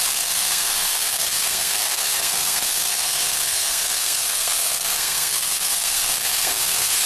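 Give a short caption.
Fresh leafy greens sizzling in hot oil in a steel wok. The loud hiss starts suddenly as they go in and slowly eases.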